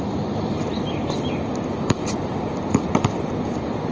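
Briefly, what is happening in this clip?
Basketball being dribbled on an outdoor court.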